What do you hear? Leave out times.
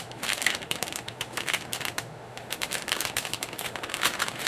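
Crinkling of a metallized anti-static bag being handled and opened, in many irregular crackles.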